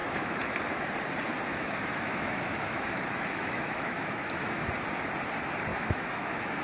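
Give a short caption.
Steady rush of whitewater from a river rapid, heard from a kayak close to the wave.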